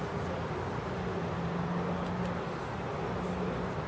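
Steady traffic noise with a faint low hum underneath; no sword clash is heard.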